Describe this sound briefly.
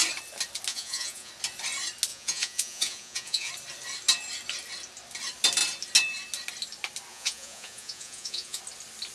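Bananas frying in oil in a pot, sizzling, with the clink and scrape of a spoon turning them.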